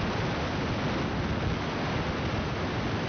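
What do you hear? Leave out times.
Loud, steady static hiss, an even rushing noise that does not change.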